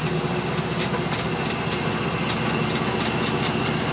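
Engine of a 1958 Chevrolet 2.5-ton truck running steadily while the truck cruises at low speed, heard from inside the cab.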